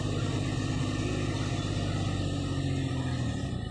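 Mini pickup truck's engine running at low revs as the truck creeps forward, a steady low drone that eases slightly near the end.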